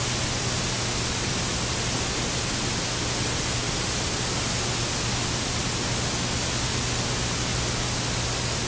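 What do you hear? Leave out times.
Steady hiss of a VCR playing a blank, unrecorded stretch of VHS tape, with a steady low hum under it.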